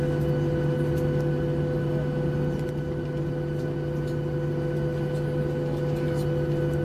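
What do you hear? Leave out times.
Boeing 737-800 cabin hum at taxi: the CFM56-7B engines at low power with the air conditioning, a constant rumble carrying several steady droning tones.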